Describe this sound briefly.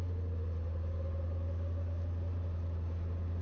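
Turbocharged 4.6-litre two-valve V8 of a New Edge Mustang GT, heard from inside the cabin, running at low speed after a drag pass.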